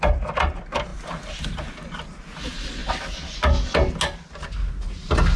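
Sharp clicks and knocks of hands handling parts in a Honda Insight's IMA battery compartment: three close together near the start, three more about three and a half seconds in, then a louder clatter near the end.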